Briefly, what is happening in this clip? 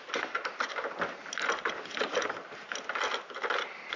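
Irregular small clicks, clinks and rattles of a metal bead pull chain and a plastic LED light end cap being handled, as the chain is fished back through the hole in the cap.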